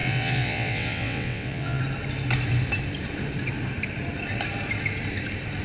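Badminton rally in a sports hall: sharp racket hits on the shuttlecock and sneakers squeaking on the court floor, echoing, with the loudest hits near the end.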